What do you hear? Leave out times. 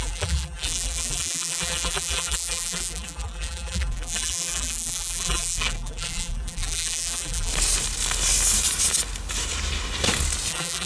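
Reformed blocks of iron oxide powder and cornstarch being crushed and crumbled, a continuous dry crackling and crunching with a few sharper cracks.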